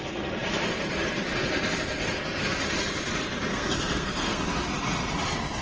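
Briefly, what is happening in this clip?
Narrow-gauge Mallet 0-4-4-0T steam tank locomotive (Ansaldo, 1915) running with a short train of wagons: steady loud steam and exhaust noise with the clatter of wheels on the rails, and steam venting at the cylinders.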